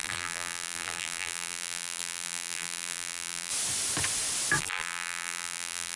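Steady hiss of room noise with scattered clicks and knocks as an alto saxophone is handled and lifted into playing position. The loudest is a brief noise about four and a half seconds in.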